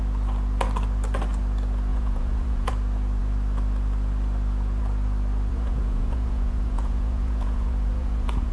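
Computer keyboard keys tapped now and then, a few scattered keystrokes with long gaps between them, over a steady low hum.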